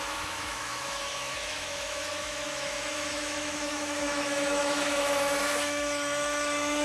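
Electric motor of a Rage Black Marlin RC speedboat whining at speed, one steady high whine over a hiss of water spray, growing louder in the second half as the boat comes close.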